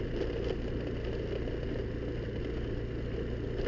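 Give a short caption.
Honda scooter's small engine running steadily while riding, with a few brief sharp knocks along the way.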